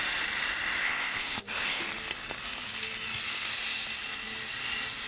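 Beef steak sizzling as it sears in hot olive oil in a frying pan: a dense, steady hiss that drops out briefly about one and a half seconds in.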